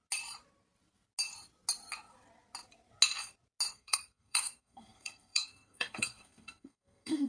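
A spoon clinking and scraping against a white serving bowl while curry is scraped out of it onto a plate: a dozen or so sharp clinks over several seconds. Near the end a duller knock as the bowl is set down on the glass tabletop.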